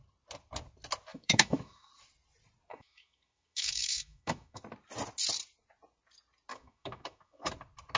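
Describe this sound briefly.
Scattered clicks, taps and knocks of tools and parts being handled at a car's steering wheel hub, with a few short rattling bursts.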